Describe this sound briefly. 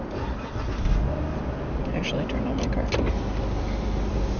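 Car engine running steadily, heard from inside the cabin as a low rumble.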